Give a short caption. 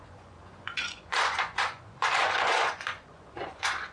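Plastic building bricks clattering in a clear plastic storage tub as a hand rummages through them, in several short bursts.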